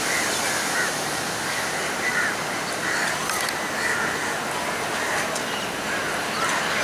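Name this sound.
crow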